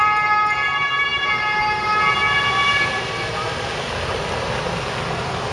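Emergency vehicle's two-tone siren, switching back and forth between two pitches, cutting off about two and a half seconds in and followed by a steady rush of vehicle noise.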